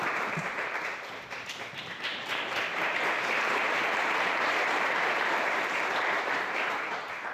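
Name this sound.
applause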